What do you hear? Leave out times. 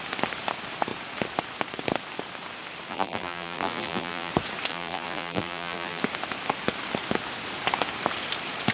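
Steady rain falling, with many sharp, irregular drop hits close by over the continuous hiss.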